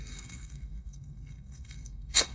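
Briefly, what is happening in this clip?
White athletic tape being pulled off the roll with faint rasping rips.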